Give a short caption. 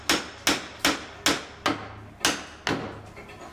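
Demolition of wooden wall panelling with a steel pry bar and hammer: sharp hammer blows on wood, with scraping and creaking as the panels are levered loose.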